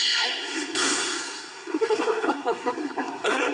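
Men laughing, with a man's quavering imitation of a horse's whinny, a fast run of short rising-and-falling cries, about halfway through.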